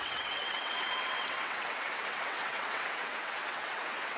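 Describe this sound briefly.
Studio audience applauding steadily.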